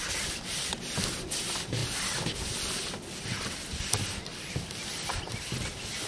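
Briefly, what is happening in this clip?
A push broom brushing across rubber roofing membrane while long-handled applicators spread white adhesive over OSB roof decking.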